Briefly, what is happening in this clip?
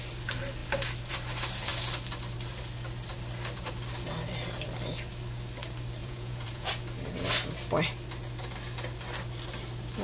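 Pancake batter sizzling in a hot nonstick frying pan.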